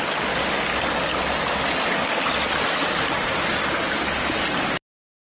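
Shallow mountain stream flowing over rocks, a steady rush of water that cuts off abruptly a little over four and a half seconds in.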